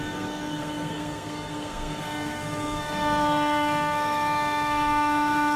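NC wood router running with a steady whine of several fixed tones, growing louder about three seconds in.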